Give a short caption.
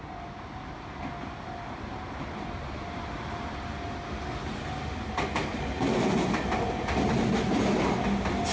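Sotetsu 9000 series electric train passing over a level crossing. It grows louder as it approaches.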